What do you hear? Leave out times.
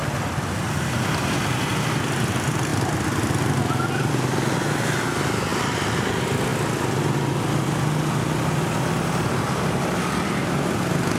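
Small motorbike engine running steadily at low riding speed in dense street traffic, a constant low engine hum under road and traffic noise.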